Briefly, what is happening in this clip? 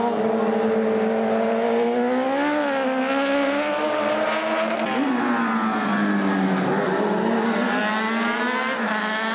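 Single-seater formula race car engines running hard, the pitch climbing through the gears and falling away again as the cars brake and pass.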